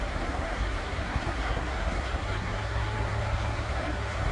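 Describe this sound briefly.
Creek water rushing steadily over rocks, an even hiss.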